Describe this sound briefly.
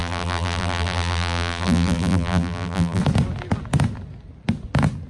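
Fireworks display: a dense crackling from many shells bursting at once, sounding like heavy rain, with low booms underneath.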